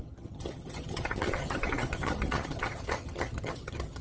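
Scattered clapping from a small audience: an irregular patter of hand claps that starts about half a second in and keeps going.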